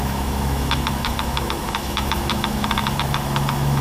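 Paint-loaded sponge dabbed rapidly against a rifle's painted surface, making quick irregular tapping clicks, several a second, starting about a second in. A steady low hum runs underneath.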